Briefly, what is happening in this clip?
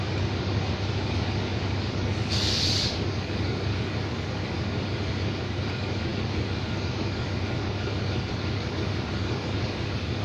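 Diesel-electric train locomotive idling while standing at the platform, a steady low engine hum.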